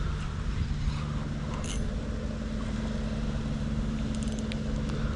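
A boat motor running at a steady pitch, a constant hum over a low rumble, with a few faint clicks.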